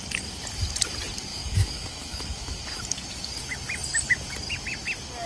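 Ducklings peeping: a quick run of about ten short, high peeps in the second half. Two low thumps come earlier, the louder about one and a half seconds in.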